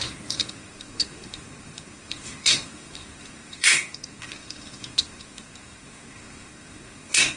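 Scattered sharp clicks and taps from hands working a silicone mold, a snap-off craft knife and a small cast resin bushing on a plastic cutting board, with three louder clicks among them.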